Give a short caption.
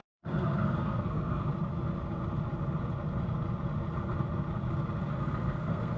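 Wood pellet smoker running with its pellets burning at full flame in the fire pot.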